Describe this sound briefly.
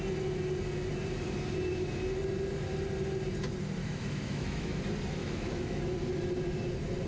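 Caterpillar 973C track loader's diesel engine running steadily while working, heard from inside the cab: a loud, continuous low drone with a mid-pitched tone that wavers slightly up and down.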